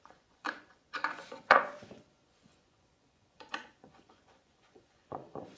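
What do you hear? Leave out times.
Irregular knocks, clicks and rubbing from wooden table legs and a hand screwdriver being worked as the legs are screwed down onto a wooden tabletop.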